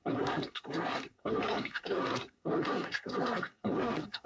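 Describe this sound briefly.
Brastemp 15 kg top-load washer agitating a full load in its wash water.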